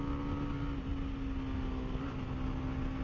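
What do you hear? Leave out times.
Motorcycle engine running steadily as the bike cruises, with wind noise on the microphone.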